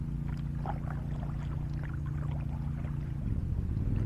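Kayak paddle dipping and stroking through the water, with light splashes and drips, over a steady low hum.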